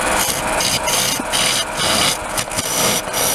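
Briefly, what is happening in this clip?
Wood lathe cutting: a homemade cutter ground from a drill bit scrapes into the face of a spinning wooden blank, a steady rasping broken by quick, irregular pulses. The cutter's right edge is working here, and it cuts noticeably worse than the left.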